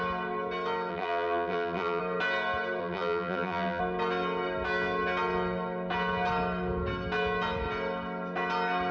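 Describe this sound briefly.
Church bells tuned to G-flat, B-flat and D-flat swinging in full peal, their strokes following one another in a steady, overlapping ringing.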